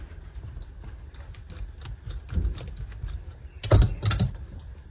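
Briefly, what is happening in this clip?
Light, irregular metallic clicks and taps of a nut driver working on a chainsaw's carburetor mounting as the carburetor is taken off.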